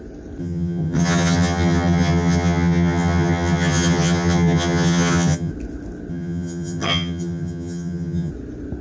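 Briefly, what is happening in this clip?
Food being put together in glass mason jars.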